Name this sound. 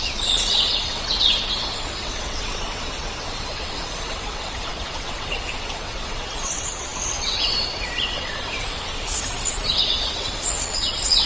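bird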